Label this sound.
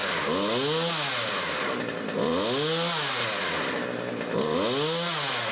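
chainsaw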